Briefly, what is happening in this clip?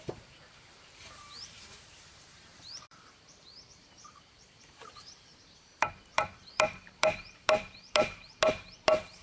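Hammer driving a steel chisel into a wooden block.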